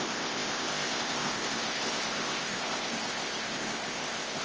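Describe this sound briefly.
Small rocky brook running steadily, water rippling and trickling over stones; the brook is running higher than usual after rain.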